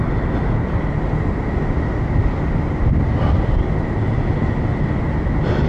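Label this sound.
alarm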